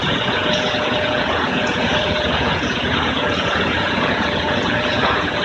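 Petit Accutrac 360-i touchless in-bay car wash spraying a car with high-pressure water: a steady hiss of spray over the hum of the wash machinery.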